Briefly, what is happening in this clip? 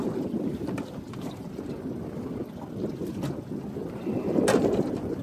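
Wind blowing on the microphone, with water lapping against the boat's hull.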